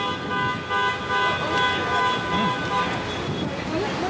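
A vehicle horn held in one long, steady blast that stops about three seconds in, over street traffic noise.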